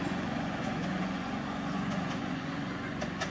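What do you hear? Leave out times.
Ride-on miniature park railway train running along its track and moving away: a steady low locomotive hum that eases off slightly, with a few sharp clicks scattered through it.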